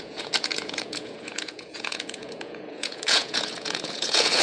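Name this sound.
card pack wrapper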